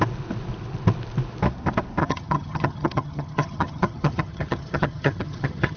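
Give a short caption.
Longboard wheels rolling over pavement with a steady rumble.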